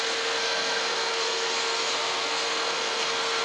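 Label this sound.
vacuum cleaner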